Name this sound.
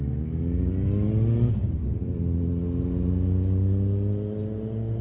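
motorcycle exhaust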